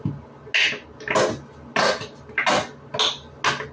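Hands squeezing and scrunching wet, dye-soaked hair, making six sharp squelches about 0.6 s apart from just under a second in. The dye is a conditioner-based lilac colour.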